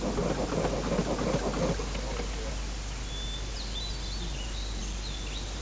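Dense, rapid crackling and clattering from a charcoal furnace as copper is melted, stopping about one and a half seconds in. After that, small birds chirp a few times in short, high, rising and falling calls.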